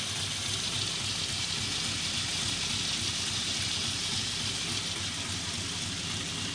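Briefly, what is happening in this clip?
1948 Cadillac 346 flathead V8 idling steadily at closed throttle.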